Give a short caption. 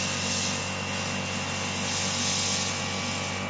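Airbrush compressor running with a steady hum.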